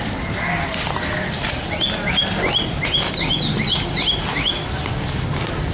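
A bird calling a quick run of short rising chirps, about three a second, starting about one and a half seconds in and lasting nearly three seconds. Scattered footsteps on grass and ground litter.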